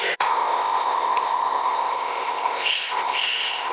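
Live-steam garden-railway locomotive hissing steadily with steam. From about three seconds in, short, higher hisses come and go on top of the steady hiss.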